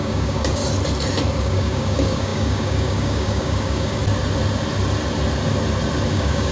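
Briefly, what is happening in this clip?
Steel spoon stirring a thick masala in a metal pot, with scattered clinks and scrapes of the spoon against the pot, over a steady low hum.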